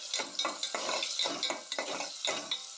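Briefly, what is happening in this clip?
Green chillies and tomato pieces sizzling in hot oil in an aluminium pot, with a metal spatula scraping and knocking against the pot as they are stirred.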